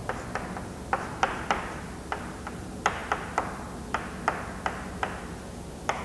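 Chalk tapping on a chalkboard while words are written: a string of short, faint clicks, about three a second and unevenly spaced.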